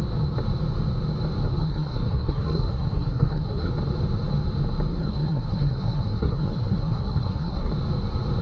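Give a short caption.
Steady wind noise of air rushing over the ASW 15 glider's cockpit and canopy under aerotow, with the tow plane's engine droning faintly underneath. A steady high tone runs through it.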